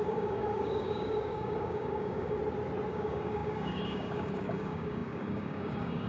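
City traffic noise with a steady engine or motor hum holding two pitches, which slowly fades, and faint short high beeps.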